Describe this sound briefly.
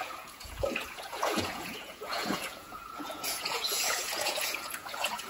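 A swimmer's strokes in open water, making soft, irregular splashing and trickling.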